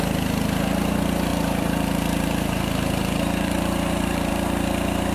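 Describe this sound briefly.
Frontier OS23 portable bandsaw mill's small gasoline engine running steadily while the band blade cuts through a log, its pitch wavering slightly as the load changes.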